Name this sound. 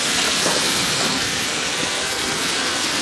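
rain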